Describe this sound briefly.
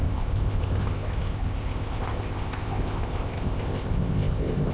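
A radio-controlled speedboat running on choppy water, under heavy wind buffeting on the microphone.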